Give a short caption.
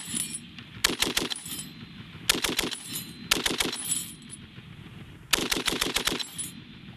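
Browning M1919A6 belt-fed .30-06 machine gun firing on full auto in about nine short bursts of a few rounds each.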